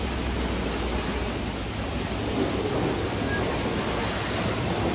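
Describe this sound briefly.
Steady hiss of water spraying on a camper van in a car wash.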